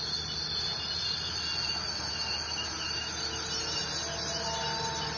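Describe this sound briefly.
SRT THN-class diesel railcar passing close by: engine and wheels loud.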